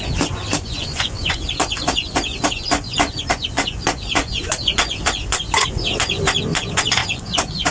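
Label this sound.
hammer on anvil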